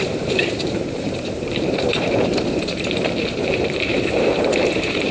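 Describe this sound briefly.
Mountain bike rolling along a dirt singletrack: a steady rumble of tyres over dirt and leaf litter, with scattered clicks and rattles from the bike over bumps.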